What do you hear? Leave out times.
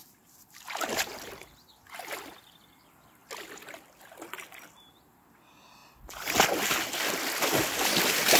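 A person wading into a pond, legs sloshing through the shallow water in a few separate splashes.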